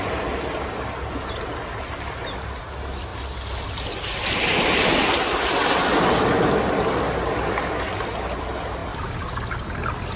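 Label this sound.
surf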